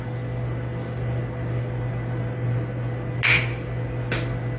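A single sharp finger snap about three and a half seconds in, then a fainter click about a second later, over a steady low hum.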